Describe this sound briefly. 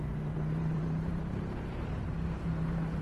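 Ducati Scrambler Cafe Racer's air-cooled 803 cc L-twin cruising through a Termignoni single-can exhaust with its up-map race tune, a steady low engine note with wind noise.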